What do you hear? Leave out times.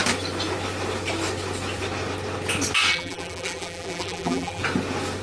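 Scattered clinks of metal parts being handled.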